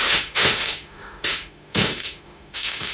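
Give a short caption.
Baking paper lining metal trays crinkling and rustling in a string of short bursts as dough balls are pressed and moved on it.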